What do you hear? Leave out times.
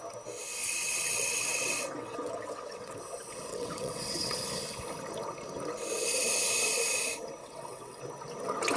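Underwater recording of a scuba diver breathing through an open-circuit regulator.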